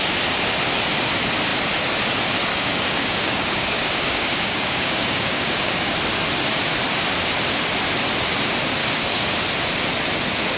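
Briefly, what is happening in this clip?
Barron River in full flood churning through its rocky gorge.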